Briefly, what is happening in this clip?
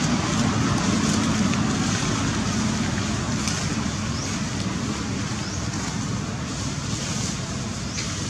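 Steady outdoor background noise with a low rumble.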